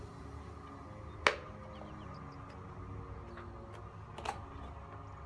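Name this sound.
plastic clip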